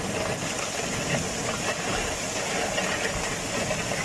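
Steady rain falling on roofs: an even hiss with fine patter.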